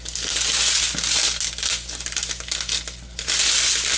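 Small plastic bags of diamond-painting drills crinkling as they are handled and sorted through, in two spells of irregular rustling.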